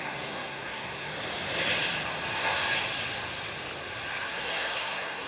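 Airbus A321neo's Pratt & Whitney geared turbofan engines at takeoff power as the jet accelerates down the runway: a steady jet rush that swells about two seconds in and eases slightly toward the end.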